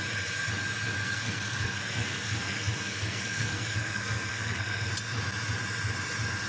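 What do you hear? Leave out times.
Brazing torch flame burning with a steady hiss while it heats a brazed copper pipe joint on a refrigeration compressor to melt the joint and free the pipe. A constant high whistle and a low hum run under it.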